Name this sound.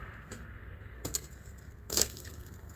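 crack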